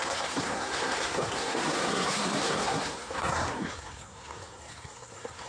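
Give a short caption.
Water sloshing and swishing in uneven surges as a horse wades chest-deep through a pond.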